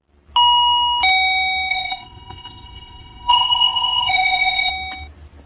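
Two-note 'ding-dong' doorbell chime sounding twice, about three seconds apart: each time a higher ringing note drops to a lower one that fades away. A faint low hum lies underneath.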